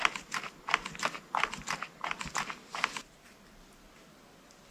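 Hydraulic clutch lever on a KTM 690 SM being pumped by hand while the clutch is bled with fresh mineral oil: a quick run of light clicks and snaps, about three or four a second, that stops about three seconds in.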